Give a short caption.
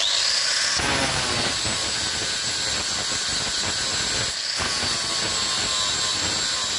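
Angle grinder with a flap disc grinding down a weld on a steel blade.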